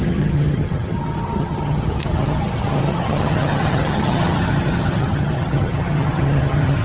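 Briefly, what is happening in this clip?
Outdoor road traffic: a constant low rumble.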